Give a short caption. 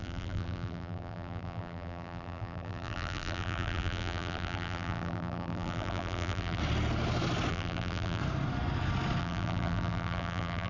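Diesel locomotive working in a rail yard.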